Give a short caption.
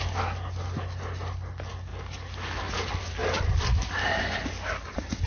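A dog panting hard.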